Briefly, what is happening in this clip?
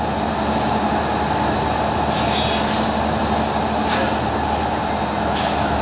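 Loud, steady drone of running factory machinery: a continuous rushing noise over a low hum.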